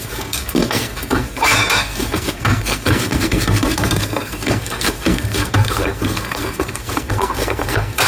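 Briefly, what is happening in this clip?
Hands pressing, kneading and squeezing a grainy 'tofu dregs' slime.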